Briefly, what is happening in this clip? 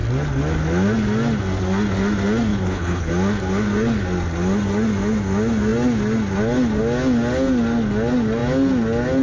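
Snowmobile engine running under load in deep powder.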